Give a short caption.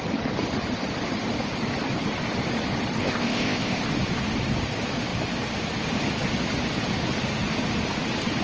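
Fast mountain stream rushing and splashing over rocks and boulders, a steady continuous sound of white water.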